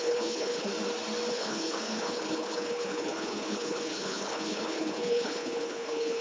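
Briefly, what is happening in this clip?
Upright vacuum cleaner running steadily over a carpet runner, its motor giving a steady hum and whine.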